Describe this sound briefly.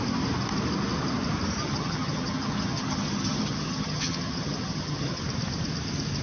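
Steady, high-pitched insect drone over a low background rumble, with a few faint clicks.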